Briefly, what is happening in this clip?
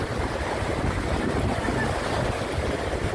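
Small waves breaking and washing in at the water's edge, with gusting wind buffeting the microphone.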